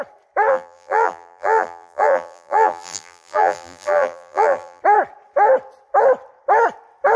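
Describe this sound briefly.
Redbone coonhound barking treed.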